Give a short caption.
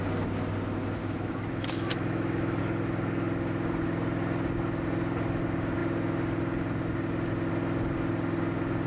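Motorboat engine running steadily under way, heard from on board over the rush of the wake.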